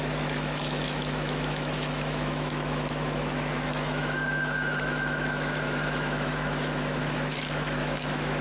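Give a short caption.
Steady low electrical hum and hiss of the sound system.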